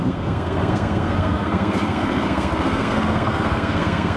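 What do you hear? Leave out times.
Motorcycle engine running steadily at low speed, a dense even run of rapid firing pulses.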